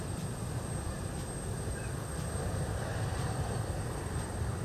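Steady low rumble of aircraft running on an airport apron, with a faint, steady high whine above it.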